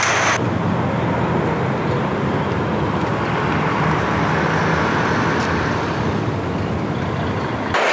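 Busy assembly-plant noise with a few sharp clicks, which cuts off under half a second in to a steady, muffled outdoor hum with a faint low drone. Busy factory-floor noise returns abruptly near the end.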